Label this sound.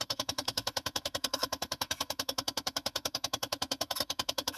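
car dashboard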